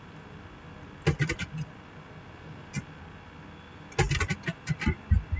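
Computer keyboard keystrokes in two quick bursts, one about half a second in and a longer one from about three and a half seconds in.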